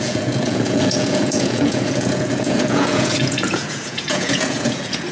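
Water running and trickling into a sink, with a few small drips and knocks, slowly tapering off.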